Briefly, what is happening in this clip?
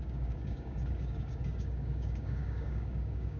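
Semi truck's diesel engine running steadily with road noise, heard from inside the cab.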